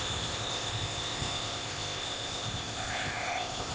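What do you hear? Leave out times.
Steady outdoor ambience in a bamboo forest.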